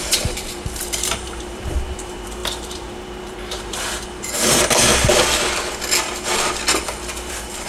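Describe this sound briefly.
Metal scraper chipping and scraping built-up freezer frost in irregular bursts, with metallic clinks as the blade knocks against the bowl.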